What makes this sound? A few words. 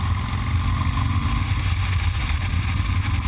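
motorcycle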